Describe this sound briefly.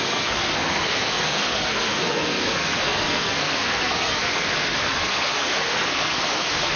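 Steady rushing hiss of a fire hose stream spraying from a high-rise nozzle.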